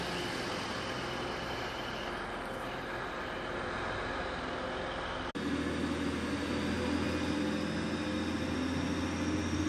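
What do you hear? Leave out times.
Diesel multiple unit running into the station and past the platform.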